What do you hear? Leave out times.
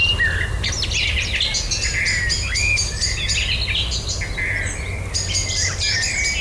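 Wild birds singing and calling, several overlapping at once, over a low steady background rumble.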